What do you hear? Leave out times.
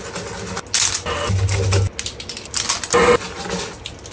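Makeup brushes being washed in a sink.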